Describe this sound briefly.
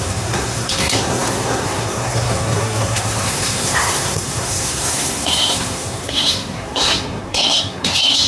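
Oil-roasted green chickpeas, field beans and peas sizzling on a hot iron tawa as a steel spoon stirs them.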